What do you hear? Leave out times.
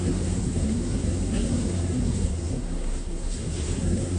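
LiAZ-4292.60 city bus driving, heard from inside the cabin: a steady low rumble under an engine and drivetrain tone that rises and falls in pitch several times as the bus speeds up and slows, with occasional short rattles.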